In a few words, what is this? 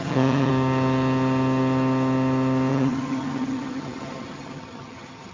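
ship horn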